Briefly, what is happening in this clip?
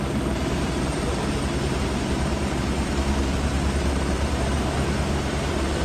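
Helicopter's rotor chopping steadily as it hovers low, over a continuous rushing noise from the flooded river below.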